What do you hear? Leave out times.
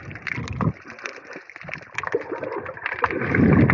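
Muffled water noise heard through a camera held underwater by a swimmer: water churning and gurgling with bubbles, rising in irregular surges.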